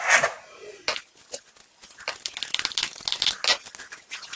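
Metal spoon scraping and clicking against the bowls as mashed potato and cooked ground beef are scooped out: a run of short clicks and scrapes, densest about two to four seconds in.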